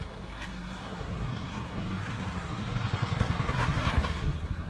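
A motor vehicle's engine running, growing louder to a peak about four seconds in and then easing off.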